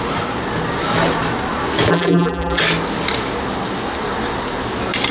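Handling noise from a small plastic phone power adapter and its alligator-clip leads: a few short clicks and scrapes, the loudest about two seconds in, with another pair near the end, over a steady background hiss.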